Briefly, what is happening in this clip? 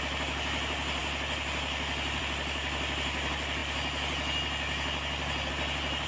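Large band sawmill running with a steady drone of motor and blade while sawing a big trembesi (rain tree) log.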